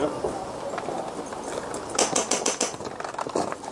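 An airsoft gun firing a quick string of about five sharp shots, evenly spaced, in just over half a second, a little past the middle.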